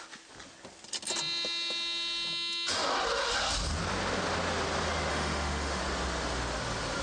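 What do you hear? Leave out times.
Mercedes-Benz 560SL V8 engine being started: a short steady whine as it cranks.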